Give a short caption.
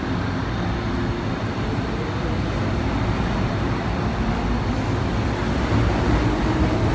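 Metro-Cammell electric multiple-unit subway train pulling away from the platform. Its motors whine steadily upward in pitch as it gathers speed over the rumble of wheels and cars.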